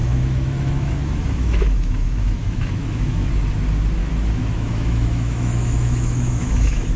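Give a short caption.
Mazda ND Roadster's four-cylinder engine and road noise while driving, picked up by a car-mounted action camera's microphone.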